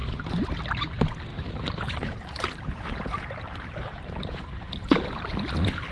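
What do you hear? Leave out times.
Kayak being paddled on calm water.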